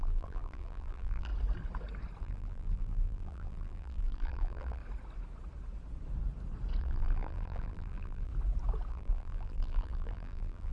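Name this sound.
kayak paddle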